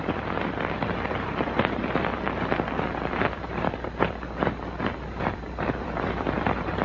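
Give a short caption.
Crackle and hiss of an old 1930s optical film soundtrack: many irregular clicks and pops over a steady low hum.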